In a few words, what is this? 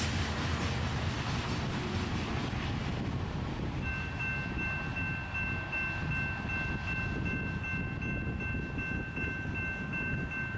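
freight train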